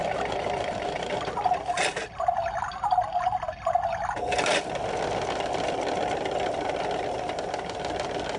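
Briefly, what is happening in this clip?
Kid Connection toy washing machine running its eco programme: the drum motor whirs steadily.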